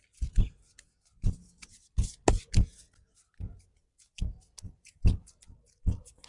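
Bare hands slapping and smacking on a person's arm and shoulder during a massage: sharp, irregular smacks about two or three a second, stopping abruptly near the end.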